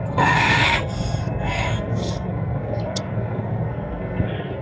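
A person's loud, noisy breath, a gasp, while drinking water from a steel tumbler, followed by three short, fainter breaths.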